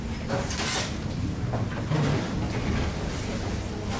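Metal lift doors sliding open: a short scrape about a second in, then a louder knock-and-scrape a little after two seconds.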